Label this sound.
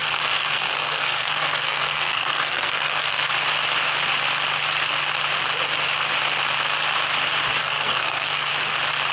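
rain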